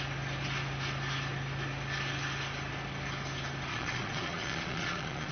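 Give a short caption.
Piling rig driving a steel pile liner, running steadily with a constant low hum and a continuous fine mechanical rattle.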